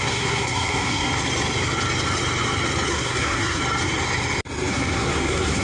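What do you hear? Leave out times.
Engine of a tracked rice-carrying farm tractor idling steadily while the tractor stands being loaded.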